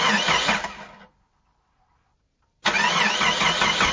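Two bursts of an engine-like sound with a warbling pitch. The first starts abruptly and fades out within about a second. The second starts abruptly about three seconds in and keeps going.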